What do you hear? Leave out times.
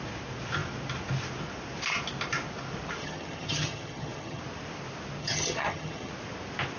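Scattered small metal clicks and taps as tweezers and small parts are handled at the cylinder of a model steam traction engine, with a few sharper knocks.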